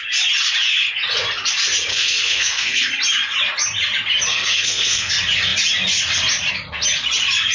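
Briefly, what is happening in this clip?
A flock of budgerigars chattering and squawking continuously, many birds calling at once in a dense, unbroken stream of quick calls.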